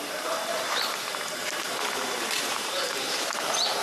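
Outdoor ambience of indistinct background voices, with a few short, high bird chirps and scattered light clicks.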